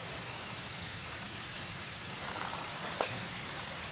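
Crickets chirping: one steady high-pitched trill.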